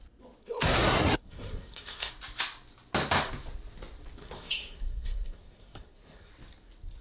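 A single very loud bang about half a second in, followed by a series of sharper knocks and clatter.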